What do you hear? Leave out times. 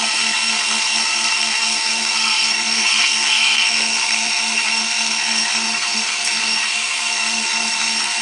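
Benchtop milling machine running steadily with a whining spindle motor. A coated end mill cuts into a small part held in the vise.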